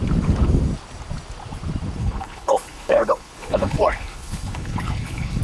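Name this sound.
wind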